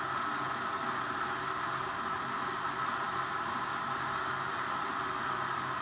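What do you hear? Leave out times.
Mahlkönig X54 coffee grinder running a timed grind dose, a steady grinding noise that starts abruptly.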